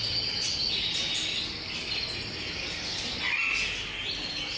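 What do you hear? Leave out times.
Many birds chirping and twittering at once.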